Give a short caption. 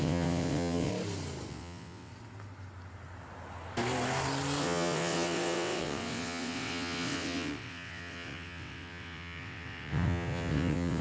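Car engines accelerating hard past one after another in separate clips, each revving up with rising pitch and dropping back at each gear change.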